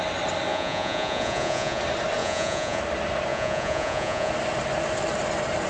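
Old belt-driven metal lathe running, spinning a steel sprocket blank in its chuck: a steady mechanical din with a constant whine. A brief high hiss comes about halfway through.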